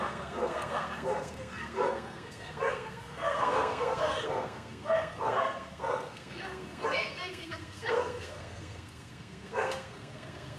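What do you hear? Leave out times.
A dog barking repeatedly, many short barks in a row, with people talking.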